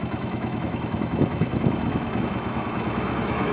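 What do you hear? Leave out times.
A motorcycle engine idling steadily.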